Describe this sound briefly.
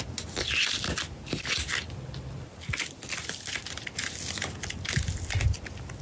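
Thin plastic slime containers crinkling and crackling as they are handled and squeezed, in an irregular string of sharp clicks and crackles.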